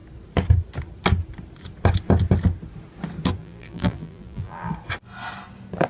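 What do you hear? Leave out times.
Glitter slime being squeezed, stretched and poked by hand, making irregular sharp pops, clicks and wet crackling squelches.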